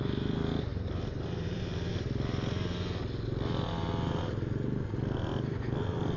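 Honda Ruckus scooter's engine running while riding a gravel road, its pitch wavering slightly as the throttle changes.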